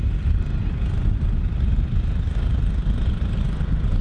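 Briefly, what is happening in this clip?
Small engines of walk-behind greens mowers running steadily.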